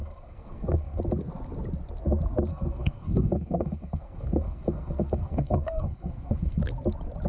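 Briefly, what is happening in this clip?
Underwater sound picked up by a camera in a waterproof housing while snorkelling: a muffled low rushing and sloshing of water, dense with bubbly clicks and pops as swimmers kick and move.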